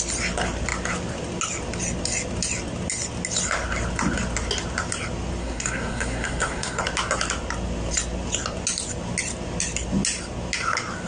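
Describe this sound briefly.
A pot of palm-sugar syrup simmering with pandan leaves.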